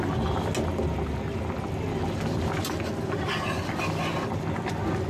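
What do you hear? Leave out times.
Vegetable curry broth at a full rolling boil in a metal pot: steady bubbling with scattered small pops.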